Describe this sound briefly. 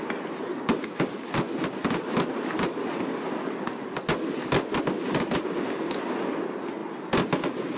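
Fireworks display.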